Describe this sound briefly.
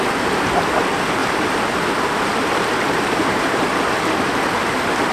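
Shallow stream rushing steadily over a low step of stones, a constant even splashing of small rapids.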